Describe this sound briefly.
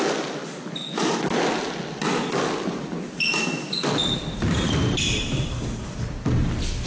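Squash rally: the ball is struck by rackets and hits the court walls again and again in a quick, uneven series of sharp knocks, with court shoes squeaking on the wooden floor.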